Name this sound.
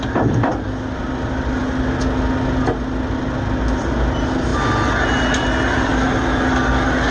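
machinery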